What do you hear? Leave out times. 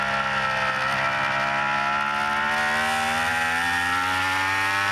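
Yamaha YZF-R1's crossplane inline-four engine pulling hard in third gear at racing speed, with heavy wind rush on the onboard microphone.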